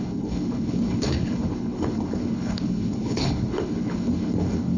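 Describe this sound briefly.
Hands handling a leather shoe bound with shoelaces: light knocks and taps as it is moved about on the table.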